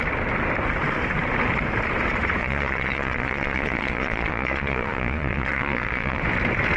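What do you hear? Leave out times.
Mountain bike riding noise on an action camera: a steady, muffled rush of wind over the microphone mixed with knobby tyres rolling over a dirt trail.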